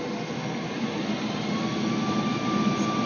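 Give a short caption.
Rolls-Royce RB211-524H turbofans of a Boeing 747-400, heard inside the cabin over the wing, spooling up to takeoff power.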